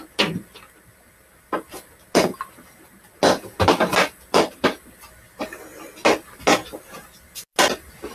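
Hockey stick blade tapping and knocking a small ball while stickhandling on carpet: an irregular run of short, sharp taps, about one or two a second.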